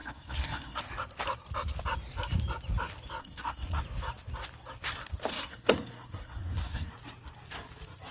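A dog panting hard in quick, even breaths, about three or four a second, with one sharper, louder huff about five and a half seconds in.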